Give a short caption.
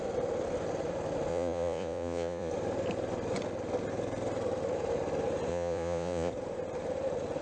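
Mini bike's small single-cylinder engine running steadily at speed along a rough dirt trail.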